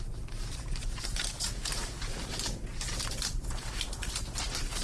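Small paper slips rustling and crinkling as they are handled and folded, in many short irregular crackles over a low steady hum.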